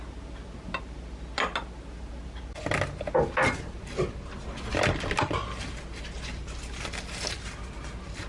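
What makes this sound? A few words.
spoon and bowl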